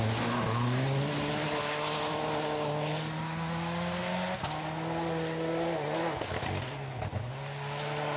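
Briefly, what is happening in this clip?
Rally cars driven hard on a gravel stage, one after another: engines revving up and dropping back through gear changes.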